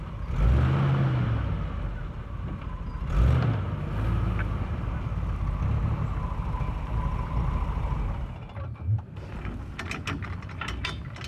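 Old Jeep's engine running as it drives slowly up, with a couple of thumps. About eight and a half seconds in it gives way to a run of sharp metallic clicks and clanks as the lift frame mounted on the Jeep's front is handled.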